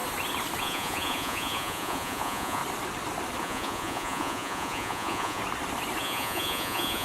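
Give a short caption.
Steady rush of a running stream.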